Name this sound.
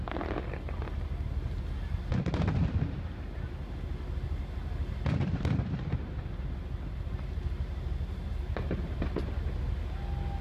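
fireworks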